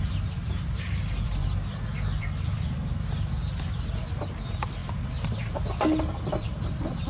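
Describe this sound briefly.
Birds chirping in the background, many short falling chirps one after another, over a steady low hum.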